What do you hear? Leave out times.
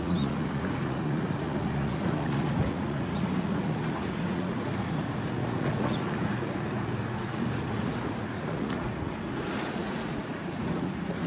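Wind buffeting the microphone over the wash of waves.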